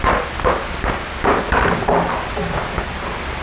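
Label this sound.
door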